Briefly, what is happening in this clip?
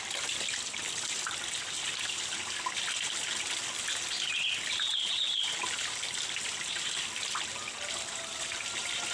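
Water running and trickling steadily from a PVC pipe spout onto the ground while cloth is rinsed in the flow.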